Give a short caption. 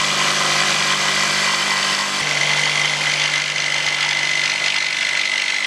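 Skil corded jigsaw cutting a curve through a plywood sheet, its motor running steadily as the blade saws through the wood.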